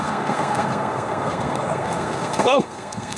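A loud, short "whoa" shouted by a man about two and a half seconds in, its pitch wavering up and down, over faint steady outdoor background noise.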